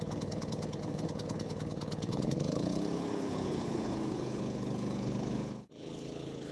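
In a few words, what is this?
generator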